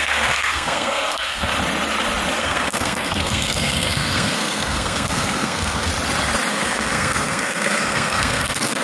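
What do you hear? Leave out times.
Water pouring out of a storm drain pipe into a drainage basin, a steady rushing flow.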